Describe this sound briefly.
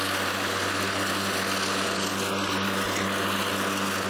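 Stiga Twinclip 950 SQ AE cordless lawnmower's brushless motor and twin-layer blade running steadily while mulching grass: a constant-pitch hum with a hiss above it.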